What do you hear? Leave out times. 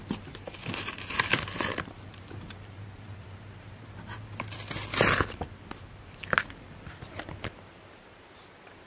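Paper masking tape being peeled slowly off watercolour paper: faint, intermittent ripping and crackling.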